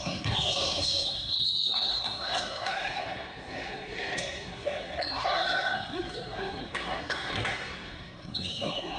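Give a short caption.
Basketball game play in a gym: the ball bouncing on the hardwood floor amid players' voices calling out, echoing in the large hall.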